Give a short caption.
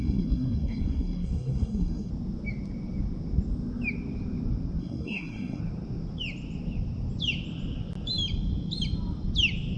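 A bird in a tree chirping repeatedly.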